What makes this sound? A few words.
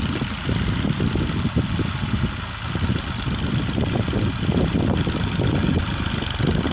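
tractor engine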